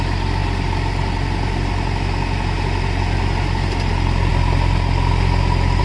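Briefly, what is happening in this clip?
JCB 3DX backhoe loader's diesel engine running steadily while the backhoe arm digs, the engine note dipping briefly a couple of times.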